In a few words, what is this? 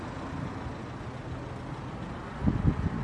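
wind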